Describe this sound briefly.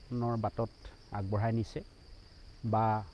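A steady high-pitched insect drone. Over it a man's voice speaks in short phrases, louder than the insects.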